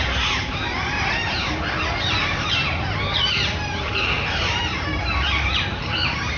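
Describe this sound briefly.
Many birds chirping and calling together in a dense, overlapping chorus.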